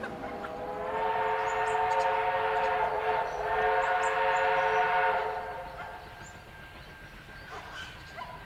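Steam locomotive whistle blowing one long blast of several tones sounding together, about four seconds long, dipping briefly midway before it stops, as the steam train sets off.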